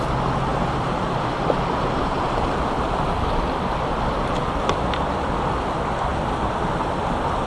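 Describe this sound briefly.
Small mountain creek rushing steadily over rocks.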